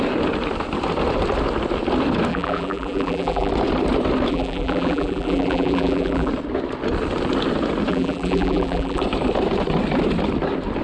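Mountain bike rattling over a rough, rocky trail: tyres crunching on stone, with a steady stream of sharp knocks and clatters from the bike.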